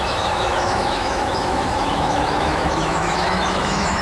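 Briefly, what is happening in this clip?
Outdoor ambience of songbirds singing and calling, many short chirps and whistles.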